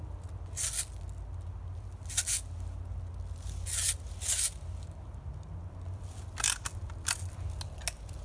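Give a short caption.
Red Ryder lever-action spring BB gun being cocked between shots: a string of short scraping strokes from the lever and spring.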